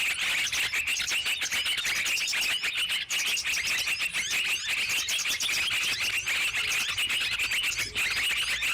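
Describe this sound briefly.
Dense, unbroken chattering calls of many yellow-vented bulbuls (trucukan), played loud as a bird-trapping lure recording meant to draw wild birds down.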